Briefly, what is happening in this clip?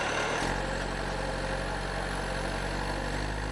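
Engine sound of a running heavy vehicle, steady.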